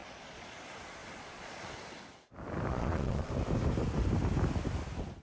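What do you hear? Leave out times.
Sea surf with wind on the microphone.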